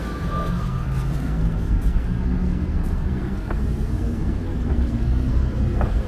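A motor vehicle's engine running close by in the street, a low hum that grows a little louder over the seconds. A thin, high steady tone sounds briefly at the start.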